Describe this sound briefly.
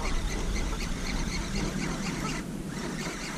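A flock of geese calling, many overlapping honks in a continuous chorus.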